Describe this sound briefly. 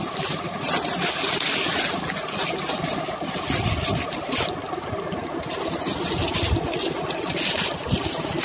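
Clear plastic garment packaging crinkling and crackling as the packed tops are handled, in irregular sharp crackles.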